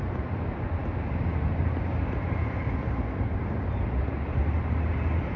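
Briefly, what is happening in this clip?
Steady low rumble of distant city traffic.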